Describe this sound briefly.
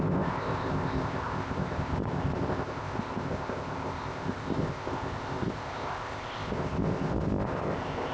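Wind buffeting an outdoor microphone in irregular gusts.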